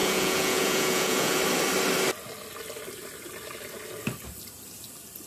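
Wagner Control Pro 250R airless paint sprayer running in purge mode, a steady hum over a loud rushing hiss of water being pumped through, which cuts off suddenly about two seconds in. Then quieter running tap water splashing over the sprayer's inlet filter and hoses in a stainless steel sink, with a sharp knock near the end.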